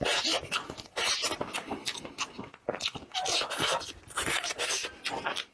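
Chewing, sucking and lip-smacking as a braised chicken foot is bitten and gnawed, with many short, sharp wet clicks.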